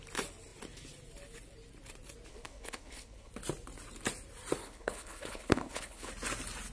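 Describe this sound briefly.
Cardboard parcels being handled and cut open with scissors: scattered knocks and taps of cardboard, with snipping and tearing of the packaging.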